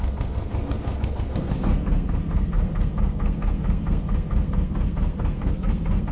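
Narrowboat's diesel engine running at cruising speed with a steady, rapid chugging beat, louder from about two seconds in.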